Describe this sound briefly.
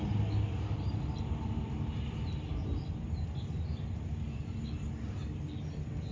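Steady low background rumble with faint, scattered high chirps, like birds or insects.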